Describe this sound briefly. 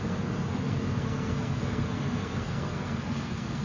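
City bus engine running with a steady low hum and rumble, heard from inside the passenger cabin.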